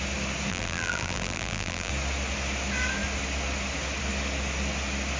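A cat meowing in two short, high calls, about two seconds apart, over a steady low hum.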